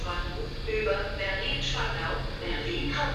wolfsburg, hauptbahnhof, gleis 1
zugeinfahrt, lautsprecheransage, zugabfahrt, abends
soundmap nrw
- social ambiences, topographic field recordings